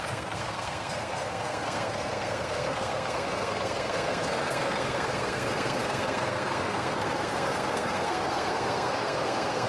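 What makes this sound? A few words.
diesel locomotive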